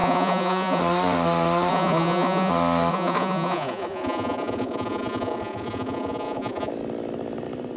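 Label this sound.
chainsaw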